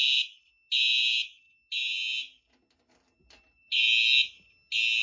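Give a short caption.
Simplex fire alarm horn strobes sounding temporal code 3.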